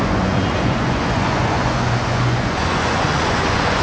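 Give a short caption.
Steady city road traffic noise, with cars running and passing close by.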